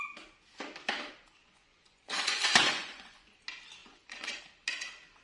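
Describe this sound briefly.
Dishes and utensils clattering.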